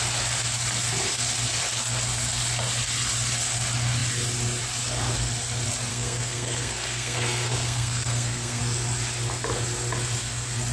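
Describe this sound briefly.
Chicken karahi cooking in a wok: chicken pieces and tomatoes sizzling in their liquid, a steady hiss with a steady low hum underneath and a few faint ticks.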